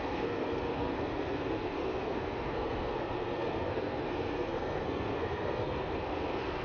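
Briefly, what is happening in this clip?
Freight train of loaded open wagons rolling past at steady speed: a continuous rumble of wagon wheels on the rails.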